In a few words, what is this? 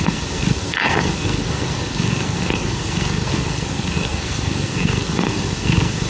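cat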